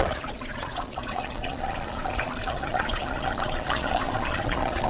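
Water running from a kitchen tap into a sink, steady, with small irregular splashes and clicks.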